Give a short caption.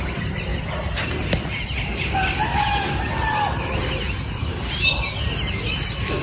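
Rural nature ambience: a steady high chorus of insects with scattered bird calls over a low rumble.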